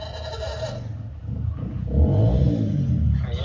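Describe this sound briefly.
A muffled, faint voice of a mobile phone call, in two stretches, over a steady low rumble.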